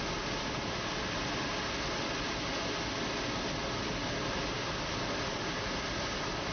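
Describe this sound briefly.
Extreme eyewall winds of a Category 4 hurricane with driving rain, heard as a loud, steady rush of noise.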